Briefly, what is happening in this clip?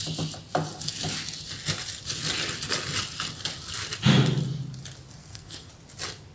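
Plastic cling film crinkling and crackling under hands in faint, irregular bursts.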